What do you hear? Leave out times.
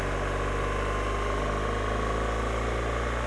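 BMW GS adventure motorcycle engine running steadily while riding along, its note rising and falling gently as the throttle changes through the bends, with steady wind and road rush heard from the rider's helmet.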